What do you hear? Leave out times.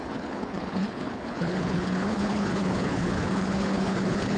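Wind rushing over the onboard camera's microphone on an electric RC glider in flight, with the electric motor's hum swooping up and down in pitch as the throttle changes.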